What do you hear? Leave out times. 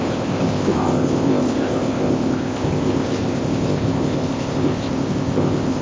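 Boat motor running steadily under way, with a hissing wash of water along the hull.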